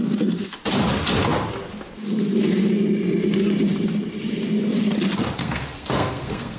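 A long wooden board being slid and dragged over a timber beam, with a steady low scraping drone for a few seconds and sharp knocks before and after it.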